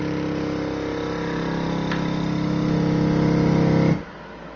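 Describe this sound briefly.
Avid Armor USVX chamber vacuum sealer running its seal cycle: the machine's pump motor hums steadily and grows louder.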